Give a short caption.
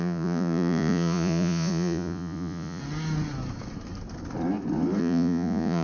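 KTM 150 SX single-cylinder two-stroke motocross engine being ridden hard on a track, revving up and down repeatedly as the throttle is opened and chopped. It is loud under throttle and drops to a lower, quieter note during several short off-throttle stretches.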